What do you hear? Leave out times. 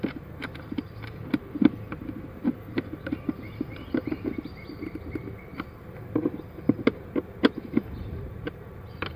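Small screwdriver turning the screws of a plastic cabin air filter cover, with many small irregular clicks and scrapes.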